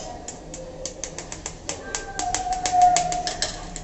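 Knife cutting steamed dhokla in its pot, the blade clicking sharply and irregularly against the pot several times a second.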